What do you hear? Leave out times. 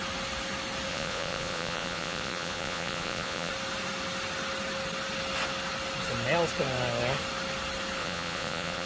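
Shop vacuum running steadily with a constant whine, its hose sucking yellow jackets from the entrance of a ground nest.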